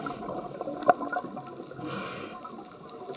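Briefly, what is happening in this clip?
Underwater sound through a camera housing: steady water noise.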